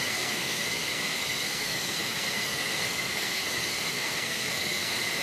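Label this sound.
jet engine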